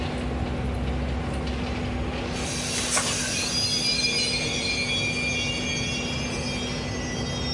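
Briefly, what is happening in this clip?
Passenger coaches of an SJ train rolling past on rails with a steady low hum and rumble.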